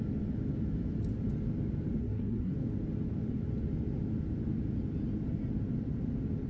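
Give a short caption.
Inside the cabin of an Airbus A330 in flight: the steady low noise of its Rolls-Royce Trent 700 engines and the airflow, heard from a window seat over the wing.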